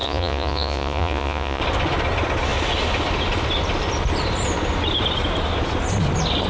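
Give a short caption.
Class 25 diesel locomotive's Sulzer 6LDA28 six-cylinder engine running with a steady low rumble as the locomotive moves slowly over pointwork.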